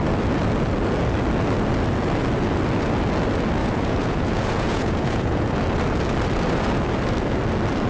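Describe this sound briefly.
Motor scooter engine running loudly and steadily while riding, with wind rushing over the microphone.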